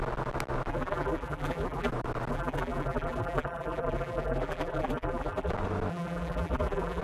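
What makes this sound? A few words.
car exhaust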